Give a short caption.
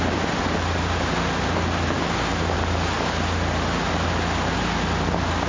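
Tour boat's engines running at cruising speed: a low, evenly throbbing drone under a steady rush of wind and water.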